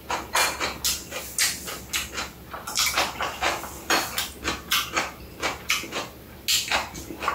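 Metal chopsticks and spoon clicking against ceramic bowls, with chewing and mouth sounds in between: a quiet, irregular series of short clicks, the first one ringing briefly.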